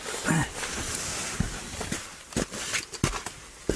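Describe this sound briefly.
Footsteps crunching on the packed-snow floor of a canvas tent, with scattered knocks and clicks of gear being handled.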